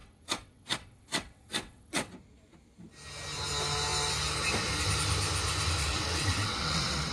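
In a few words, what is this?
hammer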